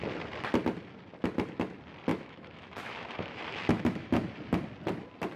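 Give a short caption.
Fireworks going off: firework rockets bursting in many sharp bangs at irregular intervals, some in quick clusters, over a continuous din of more fireworks further off.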